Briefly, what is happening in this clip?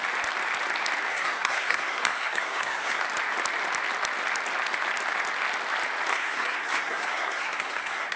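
A large audience applauding.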